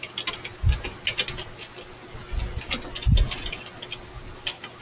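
Computer keyboard typing: a run of short, irregular key clicks, with a low thump about a second in and a louder one about three seconds in.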